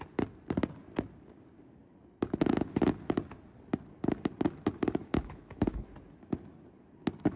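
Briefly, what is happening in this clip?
Aerial fireworks shells bursting in rapid volleys of bangs and crackles.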